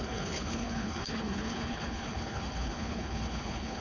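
A single sharp click about a second in as the key is turned in the ignition of a Sur-Ron Ultra Bee electric dirt bike, over a steady low rumble and a faint steady whine.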